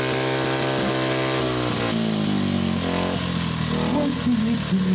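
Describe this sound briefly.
Motorcycle engine revved hard again and again, its pitch climbing and dropping with each blip.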